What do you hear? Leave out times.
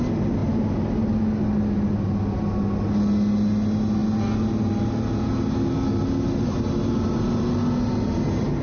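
BMW E36 328i's 2.8-litre straight-six engine at high revs, heard from inside the stripped cabin, its pitch climbing under acceleration and dropping back several times.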